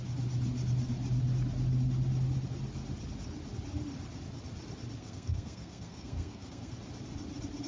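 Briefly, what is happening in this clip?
Pencil shading on sketchbook paper: faint, continuous scratchy strokes of graphite colouring in a drawing.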